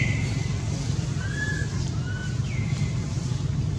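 Newborn macaque crying in thin, high squeals, four times: the first, right at the start, and the last, near three seconds in, drop in pitch, and two shorter, softer calls fall between them. A steady low hum runs underneath.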